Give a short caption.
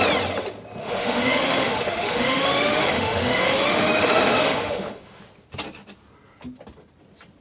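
Singer electric sewing machine stitching fabric in two runs.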